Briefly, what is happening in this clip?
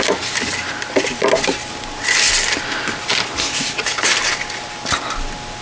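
Card stock panels being handled and pressed together on a tabletop while a handmade card is assembled with glue dots: scattered light taps and clicks.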